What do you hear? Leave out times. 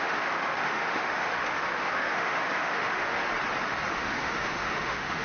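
Football stadium crowd and players applauding steadily, a sustained tribute applause with dense, even clapping.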